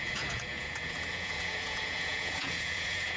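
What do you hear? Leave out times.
Narrow-gauge steam locomotive 99 4511 standing with steam hissing steadily, with a faint low hum underneath. A few sharp clicks and knocks sound over it.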